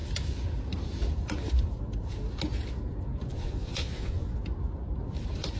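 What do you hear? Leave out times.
Farrier's nippers snapping at the edge of a shod horse hoof.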